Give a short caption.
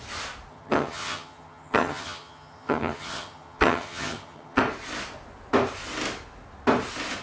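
Metal bench plane taking shavings off a wooden frame.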